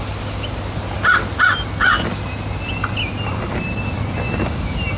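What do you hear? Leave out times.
Woodland ambience: wild birds calling and chirping over a faint steady background.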